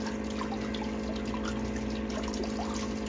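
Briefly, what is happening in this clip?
A thin stream of water trickling from a small tap into water, with scattered small drips and splashes, over a steady low hum.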